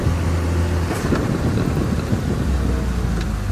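Open safari game-drive vehicle driving along a dirt track: a steady low engine drone with tyre and road noise, getting quieter near the end.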